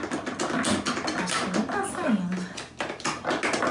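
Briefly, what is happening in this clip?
Irregular sharp plastic clicks and taps as a lotion pump bottle is worked and a stirring utensil knocks in a glass mixing bowl.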